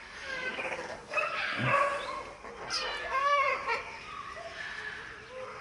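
Green-winged macaws calling: a string of short, pitched calls that bend up and down, loudest about two and three and a half seconds in.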